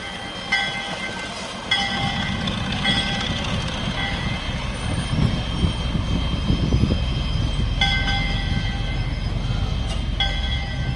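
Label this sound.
train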